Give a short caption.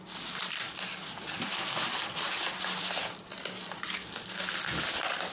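Packaging crinkling and rustling in irregular bursts as a small parcel of ceramic pivot cage bearings is unwrapped by hand, over a faint steady hum.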